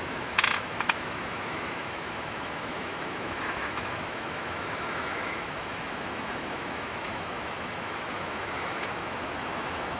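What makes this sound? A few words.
insects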